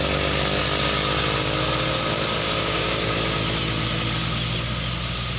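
Light dump truck's diesel engine pulling under load as it climbs a steep hill past and away, a steady low engine note with layered harmonics.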